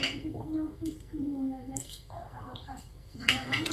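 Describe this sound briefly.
Knife and fork clinking on a plate as fish is cut.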